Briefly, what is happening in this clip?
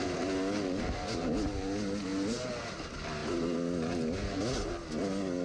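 Yamaha YZ250 two-stroke single-cylinder dirt bike engine being ridden on a trail. The revs rise and fall constantly as the throttle is worked.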